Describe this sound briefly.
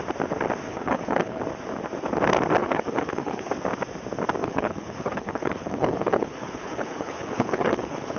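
Strong wind buffeting the microphone in irregular gusts, over the rushing wash of the sea.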